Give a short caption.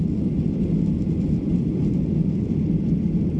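Steady low rumble of a jet airliner's cabin in flight, the engines and airflow heard from inside at a window seat.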